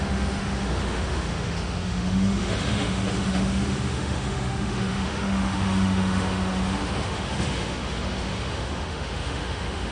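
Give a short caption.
Road traffic passing close by.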